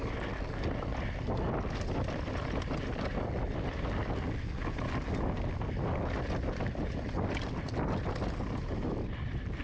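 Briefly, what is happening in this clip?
Mountain bike riding down rocky dirt singletrack: wind buffeting the microphone and the tyres rumbling over the ground, with frequent knocks and clatter from the bike over rocks and bumps.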